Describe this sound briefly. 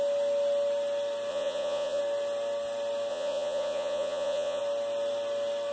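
Vacuum cleaner running steadily: a constant motor hum with an airy hiss.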